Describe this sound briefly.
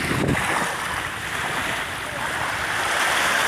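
Small sea waves washing in the shallows.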